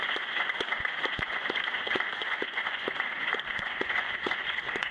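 Audience applauding, a dense steady patter with individual sharp claps standing out close by.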